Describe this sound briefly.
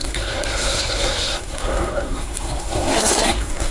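A person biting into crisp fried flatbread and chewing, a close run of crunches and clicks.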